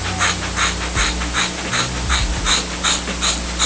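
Scissors snipping repeatedly through a thick ponytail of lace-front wig hair gathered tight in rubber bands, about three snips a second.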